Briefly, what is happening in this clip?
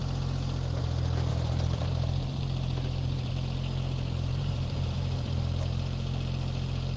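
CAT 303C CR mini excavator's diesel engine running steadily.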